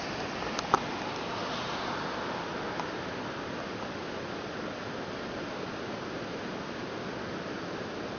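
Steady roar of rushing floodwater. Two sharp clicks come close together about a second in.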